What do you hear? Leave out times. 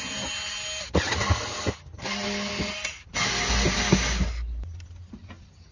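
Cordless electric screwdriver whirring in about ten separate runs, backing screws out of the steel casing of a rusted car amplifier.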